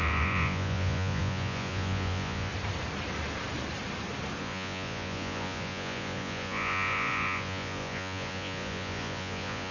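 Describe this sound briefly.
Steady rush of water falling down a stone fountain cascade.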